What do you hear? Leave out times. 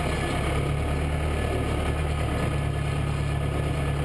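Massey Ferguson 590 tractor's four-cylinder diesel engine running steadily, heard from inside the cab.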